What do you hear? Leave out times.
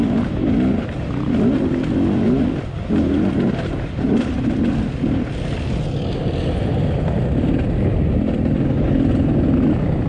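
Enduro motorcycle engine running hard close to the microphone, its pitch rising and falling constantly with the throttle.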